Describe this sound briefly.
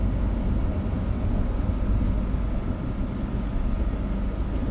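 Trenord TAF electric multiple unit heard from inside the coach while running: a steady low rumble of the wheels on the track.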